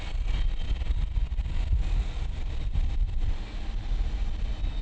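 Work train rolling away down the track: a steady, loud low rumble from the receding cars and wheels.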